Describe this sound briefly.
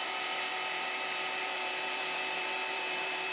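Electric meat grinder running steadily with a sausage-stuffing tube, pushing seasoned pork and lemongrass filling into a casing.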